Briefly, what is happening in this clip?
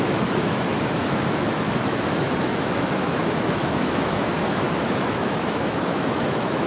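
Steady wash of ocean surf, with wind rumbling on the microphone.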